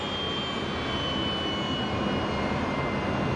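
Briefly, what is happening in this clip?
A Fokker 100's two rear-mounted Rolls-Royce Tay turbofans running as the jet rolls along the runway: a steady rush of jet noise with a high whine that slides gently down in pitch.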